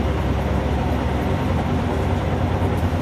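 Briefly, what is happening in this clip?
Beko WMB71543W front-loading washing machine spinning a badly unbalanced load, with a steady low drone and a fast rhythmic rumble as the drum shakes. Foam is building up in the drum: the unbalance has led to a suds lock.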